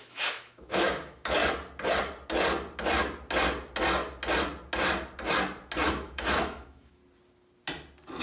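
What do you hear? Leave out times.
Hand file stroking across the ends of two steel bar pieces clamped together in a vise to square them up.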